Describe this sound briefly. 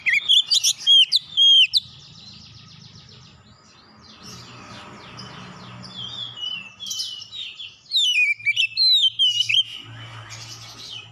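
Oriental magpie-robin singing.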